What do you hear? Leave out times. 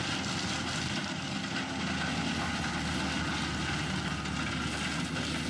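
Bobcat T870 compact track loader's diesel engine running steadily under load while its 50-inch two-speed forestry mulcher head, a spinning drum with knives, grinds through brush and small pines. Occasional sharp cracks of wood breaking come through the drone.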